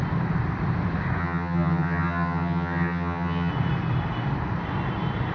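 Steady low rumble of a GE U20 diesel-electric locomotive approaching at speed from a distance, with no change in level.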